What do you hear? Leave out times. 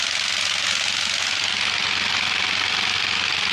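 Hot-air balloon inflator fan with a gas engine running steadily, blowing air into the envelope.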